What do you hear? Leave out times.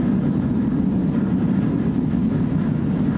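Keikyu 600 series electric train pulling into the platform, its wheels and running gear making a steady, loud rumble that eases as it slows.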